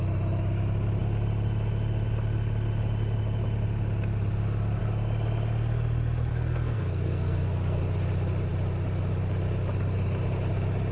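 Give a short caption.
Honda VFR1200X's V4 engine running steadily while the bike rides along a gravel road.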